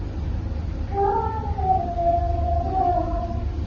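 A cat meowing: one long, drawn-out call starting about a second in and lasting about two seconds, wavering and sinking slightly in pitch, over a low steady hum.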